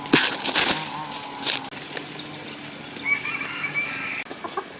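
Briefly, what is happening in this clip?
Chickens clucking.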